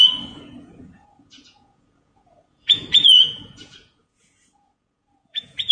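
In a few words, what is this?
bulbul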